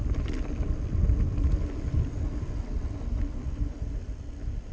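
Mountain bike rolling along a dirt singletrack: a steady low rumble from the tyres on the dirt, with a few light clicks and rattles from the bike.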